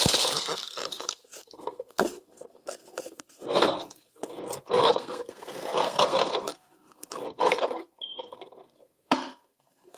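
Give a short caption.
A plastic toy garbage truck and cardboard blocks being pushed, dropped and scraped on a wooden floor, in irregular bursts of scraping and clattering with short gaps between them.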